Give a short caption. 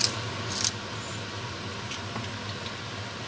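Pepper mill being ground over a pot of meat.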